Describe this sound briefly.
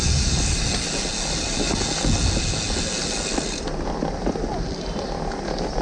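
Wind buffeting the microphone of a camera carried on a moving bicycle, with tyre and road rumble. The sound is an uneven low rumble.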